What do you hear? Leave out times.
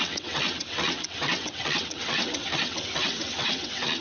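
An old stationary diesel engine running steadily under load, driving a flour mill by belt. Its firing strokes give a regular, even beat over a hissing mechanical clatter.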